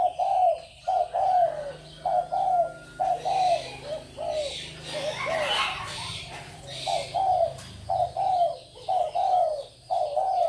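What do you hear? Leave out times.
Spotted doves cooing.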